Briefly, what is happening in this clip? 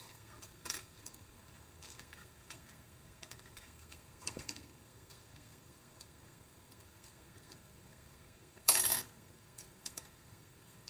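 Scattered soft clicks and ticks of thin sheet-metal model pieces being handled and worked in the fingers.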